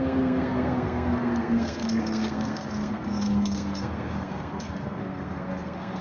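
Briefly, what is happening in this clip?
Outdoor ambience with light metallic jingling from a dog's leash clip and harness tags.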